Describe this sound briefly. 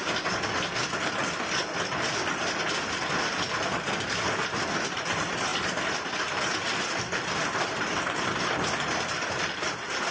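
Hail falling steadily and heavily: a dense, unbroken patter of small hailstones striking the ground and surroundings.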